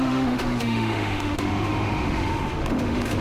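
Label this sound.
ATV engine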